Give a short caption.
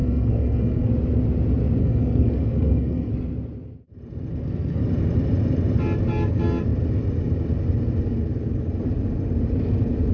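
Steady rumble of an RM-2 air-conditioned coach driving on the road, engine and road noise together, with short horn toots several times.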